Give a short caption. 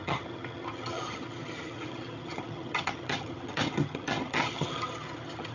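Plastic JagdTiger model kit parts clicking and tapping as they are handled and pressed together.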